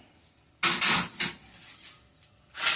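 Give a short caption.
Electric stove coil burners and thin metal drip pans being lifted out and set down: a dozen or so short clanks, rattles and scrapes of metal with gaps between them.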